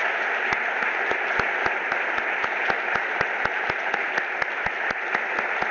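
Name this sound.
applause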